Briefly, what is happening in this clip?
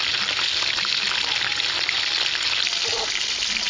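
Batter-coated mushrooms deep-frying in hot oil in a wok: a steady, dense sizzle and crackle.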